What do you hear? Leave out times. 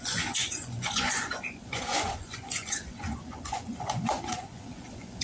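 Close-up chewing and mouth sounds of a person eating fries.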